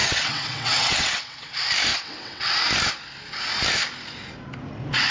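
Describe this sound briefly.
Impact wrench rattling in short bursts on an engine's cylinder head bolts, about eight bursts with brief pauses as it moves from bolt to bolt.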